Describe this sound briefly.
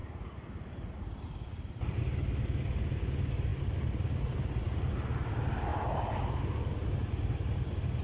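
Motorcycle engine running on the road.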